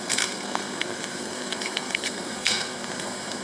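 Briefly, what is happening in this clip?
Small clicks and scrapes as 35mm film is fitted into a 1972 Konica Autoreflex SLR.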